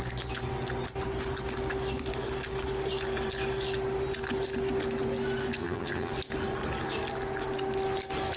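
Close-up eating sounds: many wet clicks and smacks from chewing, with sticky squelching as oily fingers pull meat apart from a curried mutton head. A steady hum runs underneath.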